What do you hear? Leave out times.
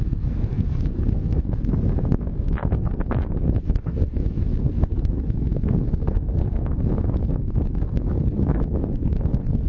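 Wind buffeting the camera microphone: a loud, steady low rumble with brief gusty flutters throughout.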